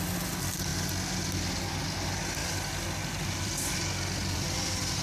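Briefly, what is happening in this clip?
Engine of a small rice-hauling tractor running steadily with a low hum while it hauls a heavy load of rice sacks.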